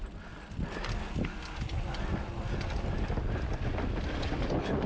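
Wind buffeting the microphone of a camera carried by a mountain biker on a dirt-trail descent. Tyres roll over dirt, and the bike knocks and rattles over bumps.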